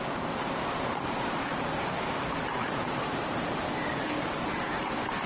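Square origami paper being folded and creased by hand: a few soft, scattered crinkles and taps over a steady hiss.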